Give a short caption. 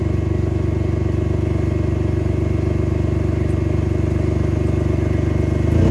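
Vehicle engine running at low speed.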